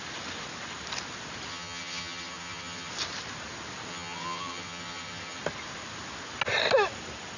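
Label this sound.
chopping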